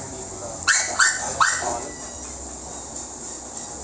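A dog giving three short, sharp barks in quick succession about a second in.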